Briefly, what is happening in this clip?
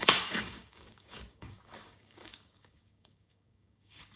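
Hands squishing and kneading a large lump of glossy slime mixed with clay, giving many small sticky clicks and pops as air pockets in it are squeezed. It comes in four bouts with short pauses between.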